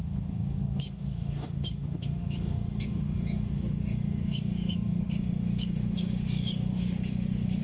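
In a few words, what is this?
bird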